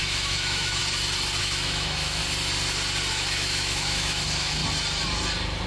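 A vehicle engine running steadily close by: a low, even drone with a fast regular pulse, over street traffic noise.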